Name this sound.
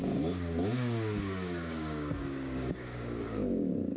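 dirt bike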